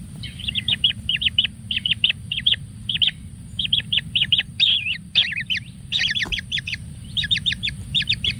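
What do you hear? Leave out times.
Kingfisher nestling's high, rapid begging chirps during feeding.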